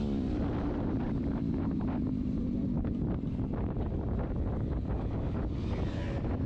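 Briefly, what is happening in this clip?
Yamaha motorcycle's engine under way.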